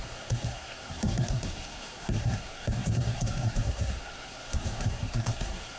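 Computer keyboard being typed on, faint, in several short bursts of keystrokes with brief pauses between.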